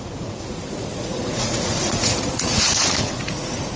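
A few faint footsteps rustling through leafy forest undergrowth, loudest about three seconds in.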